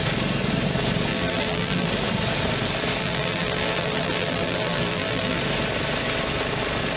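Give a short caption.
A pressure washer's engine running steadily, with the spraying hiss of a Mi-T-M 20-inch surface cleaner being pushed over wet concrete.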